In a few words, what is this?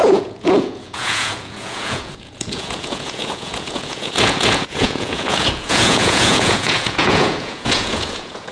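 hand saw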